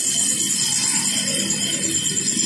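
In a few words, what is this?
deep frying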